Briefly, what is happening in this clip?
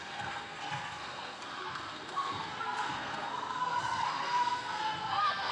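Voices of players and spectators ringing in a large gymnasium, with a ball bouncing on the hardwood floor now and then and several louder bursts of shouting.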